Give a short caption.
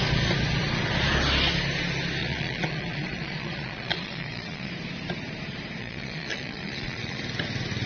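Road traffic passing on a busy road.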